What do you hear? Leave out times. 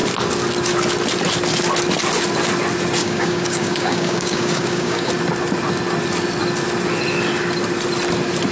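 Doberman Pinscher puppies at play.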